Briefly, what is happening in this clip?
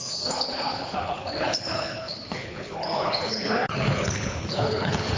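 A basketball bouncing on a hardwood gym floor and sneakers squeaking during live play, with players' indistinct shouts ringing in a large hall.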